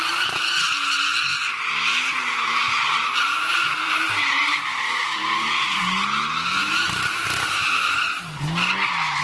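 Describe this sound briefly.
Toyota Supra Mk IV drifting in circles.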